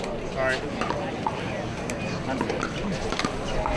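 Low chatter of spectators and players between points, with a few sharp taps scattered through.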